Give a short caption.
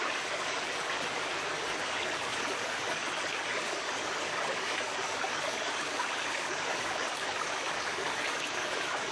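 Steady rush of running water, even and unbroken.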